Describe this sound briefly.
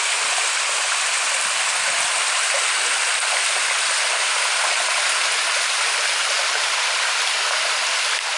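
Small waterfall: thin streams of water falling and trickling down a steep rock face into a pool, with a steady, even rush of water.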